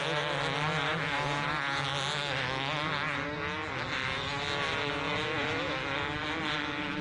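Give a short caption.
Two-stroke motocross bikes racing, several engines at once revving up and down as they accelerate and shift, over a steady low hum.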